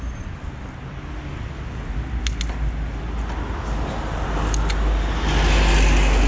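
BMX bike rolling over textured stamped-concrete paving, its tyres giving a steady low rumble that grows louder about four and a half seconds in. Two pairs of sharp clicks come from the bike, around two and a half and four and a half seconds in.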